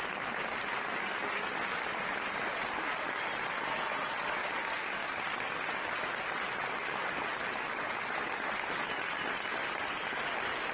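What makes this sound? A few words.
applause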